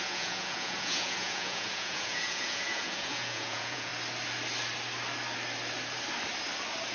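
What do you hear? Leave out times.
Steady rushing noise in a kitchen during stovetop cooking.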